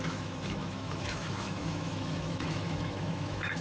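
Stew being stirred in a stainless steel skillet with a spatula: a scattering of scrapes and clinks of the utensil against the pan over a steady low hum, with a brighter clink near the end.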